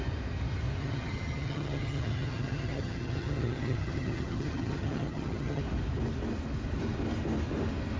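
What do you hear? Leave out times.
Union Pacific double-stack freight train rolling past, its cars making a steady rumble with occasional clicks and faint high squeals.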